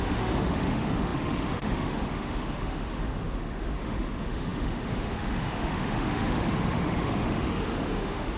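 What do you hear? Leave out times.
Sea surf breaking and washing up over a pebbly beach.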